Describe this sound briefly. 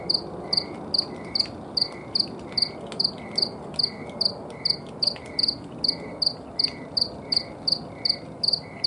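Crickets chirping.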